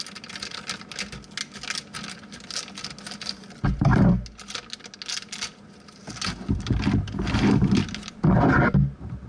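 Thin plastic toy packaging bag crinkling and rustling as it is cut open with scissors and handled, with two louder rustles about three and a half and eight and a half seconds in.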